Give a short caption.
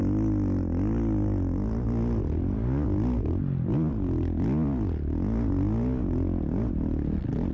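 Husqvarna motocross bike's engine revving hard, its pitch rising and falling over and over as the rider opens and shuts the throttle through the ruts and shifts gears.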